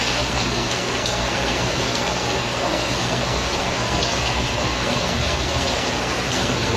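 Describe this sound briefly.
Steady bubbling and trickling of aquarium water from air stones and filters, under a constant low hum of pumps.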